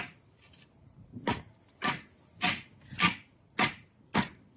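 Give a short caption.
Condor heavy-duty kukri machete chopping into a branch on a wooden chopping block.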